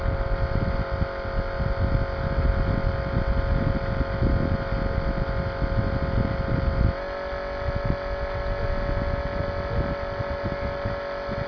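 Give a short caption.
An RC model boat's motor whining steadily at one pitch, heard from on board, with water rushing past the hull and wind buffeting the microphone.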